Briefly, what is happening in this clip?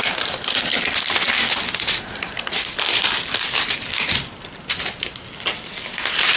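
Thin plastic bags of diamond-painting drills crinkling and rustling as they are handled and cut open with scissors, coming in uneven stretches.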